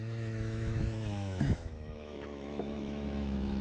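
An engine running steadily at an even pitch, with a single knock a little under two seconds in.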